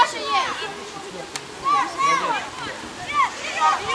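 Indistinct shouts and calls from several players across an open field, in high, strained voices, with no clear words.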